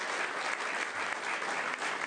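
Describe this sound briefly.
Audience applauding steadily: many hands clapping at once in a full hall.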